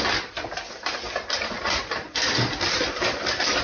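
Paper grocery bag rustling and crinkling as it is handled, in quick irregular crackles, loudest near the end.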